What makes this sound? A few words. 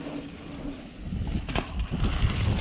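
voices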